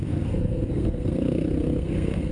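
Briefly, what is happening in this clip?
Honda CRF230 dirt bike's single-cylinder four-stroke engine running hard under the rider, its revs rising and falling over and over as it accelerates, shifts and backs off.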